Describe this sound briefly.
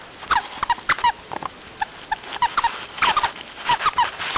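A small dog chewing a squeaky plush toy.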